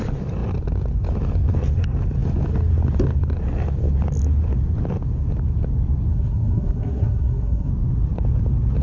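Steady low outdoor rumble, with a few light clicks and ticks from handling a spinning rod, reel and line.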